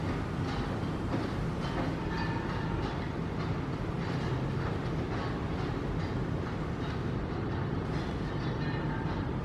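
Steady low mechanical rumble with a faint, uneven rattle of clicks, holding the same level throughout.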